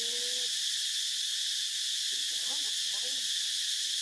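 Steady, high-pitched drone of an insect chorus. A short held call sounds in the first second, and brief voice-like calls come about two and a half seconds in.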